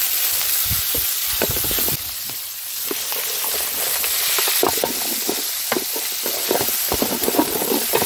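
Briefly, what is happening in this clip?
Chicken pieces sizzling steadily in a wide metal pan over a wood fire.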